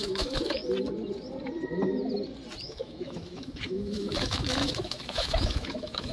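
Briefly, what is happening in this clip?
Punjabi flying pigeons cooing in a loft: a near-continuous run of low, evenly repeating coos.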